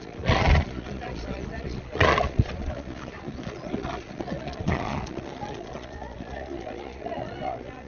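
Pony cantering and jumping on a sand arena: soft hoofbeats, with three loud rushing bursts about half a second, two and five seconds in. Faint voices chatter in the background.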